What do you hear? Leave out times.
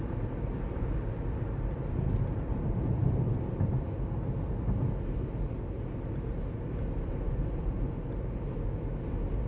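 Steady road noise of a moving car heard from inside the cabin: an even low rumble of tyres and engine.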